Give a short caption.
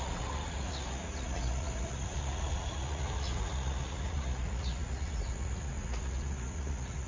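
Outdoor ambience: a steady low rumble under a thin, high, steady insect buzz, with a few short bird chirps and the odd click.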